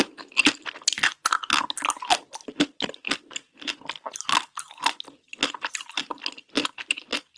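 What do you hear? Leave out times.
Close-miked biting and chewing of a Tico milk-chocolate-coated ice cream, the frozen chocolate shell crunching and cracking. Several loud bites.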